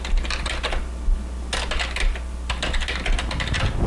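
Typing on a computer keyboard: an irregular run of quick key clicks with a brief lull partway through.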